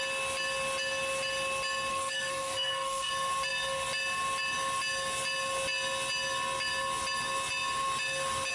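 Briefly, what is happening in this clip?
Norfolk & Western class M 4-8-0 steam locomotive No. 475 venting steam: a loud, steady hiss with a ringing tone that holds throughout.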